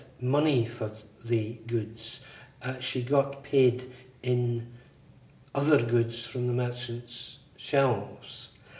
Shetland Museum & Archives, Hay's Dock, Shetland Islands, UK - Excerpt of interview with Brian Smith, talking about Truck
This is an excerpt of a discussion between myself and Brian Smith in the Shetland Museum, about the horrendous Truck system. The Truck system was in operation in Shetland between the 1840s and the 1940s, and was an exploitative relationship between merchants and knitters, whereby knitters were paid in useless goods like sweets and tea for their amazing handiwork. These women were then forced to barter these useless goods with farmers and other merchants for stuff they could actually eat, like bread and potatoes. Brian Smith is the archivist at the Shetland Museum and Archives and is very knowledgeable about Truck. Here he talks about how the Truck system operated even after it was officially made illegal.
3 August 2013